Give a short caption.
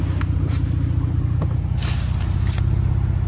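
2005 Jeep Liberty running along a rough trail, a steady low engine drone.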